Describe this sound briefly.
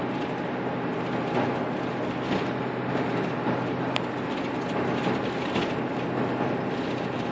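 Steady cabin noise heard from inside a moving road vehicle: a constant engine hum under road and tyre noise.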